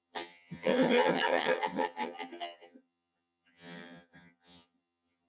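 A man laughing heartily, with rapid pulses of laughter for about two and a half seconds, followed by a softer chuckle near the end.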